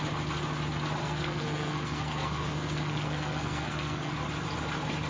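Engine idling with a steady, even low hum.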